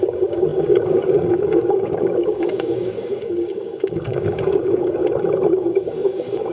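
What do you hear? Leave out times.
Muffled underwater sound picked up by a camera in its housing.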